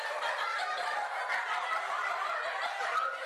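A roomful of children laughing, loud and continuous.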